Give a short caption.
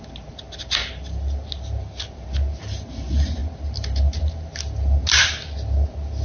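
A few sharp metallic clicks and snaps of Wera quick-release bit holders and bits being handled and clipped into the Tool-Check Plus case, with quieter handling rustle between.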